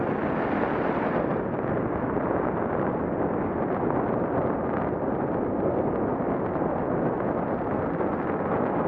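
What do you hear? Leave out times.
Steady rushing wind noise from airflow buffeting a Contour ROAM2 action camera's microphone in flight.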